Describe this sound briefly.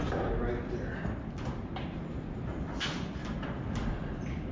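Scattered clicks and knocks of hands and a tool working on a corn planter row unit's plastic seed meter housing, as the meter is being removed.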